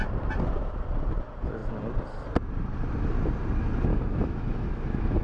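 Kawasaki Versys 650 parallel-twin motorcycle under way on the road, its engine and riding noise mixed with wind rumble on the microphone. A sharp click about two and a half seconds in.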